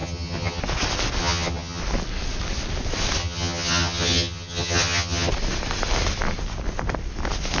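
Irregular crunching and rustling: footsteps in packed snow and stiff winter clothing shifting as someone settles down at an ice-fishing hole.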